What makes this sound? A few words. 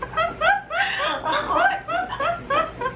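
laughter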